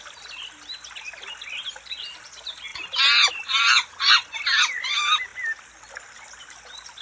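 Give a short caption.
Bird ambience: scattered small chirps throughout.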